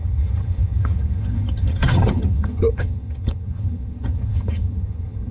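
A door being opened while someone steps inside: one loud knock about one and a half seconds in, a shorter knock a second later, then scattered small clicks over a low steady hum.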